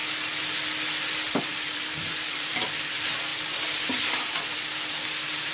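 Chicken pieces, onions and capsicum sizzling in a large pot while a big metal spoon stirs and tosses them. A few sharp knocks of the spoon against the pot ring out, the loudest about one and a half seconds in. A steady low hum runs underneath.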